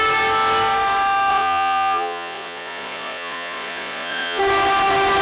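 Horn of an approaching Indian Railways WAP-4 electric locomotive, several notes sounding together in two long blasts: the first stops about two seconds in, and the second starts about two seconds later.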